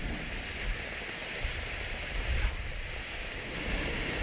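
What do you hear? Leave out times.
Large Diamond fountain tube (50 g firework fountain) burning with a loud, continuous hissing rush of sparks and a low rumble.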